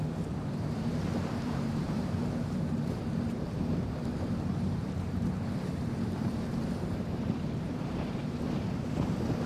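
A powerboat's engines droning steadily at speed, mixed with wind buffeting the microphone and the rush of wake and surf.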